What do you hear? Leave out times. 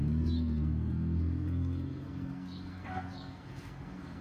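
Street sounds.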